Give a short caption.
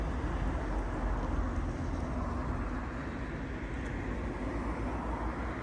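Steady road noise of a car being driven: a low rumble of engine and tyres.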